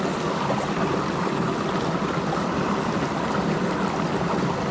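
Small mountain brook running steadily over rocks, with a short cascade pouring into a pool.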